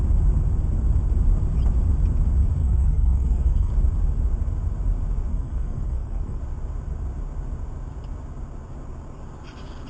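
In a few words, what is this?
car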